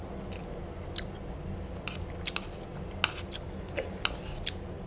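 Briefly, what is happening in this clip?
Close-up eating sounds of someone working through a plate of spicy instant noodles and mustard leaves: steady chewing with many sharp mouth clicks and smacks, broken by a few short slurps of noodles.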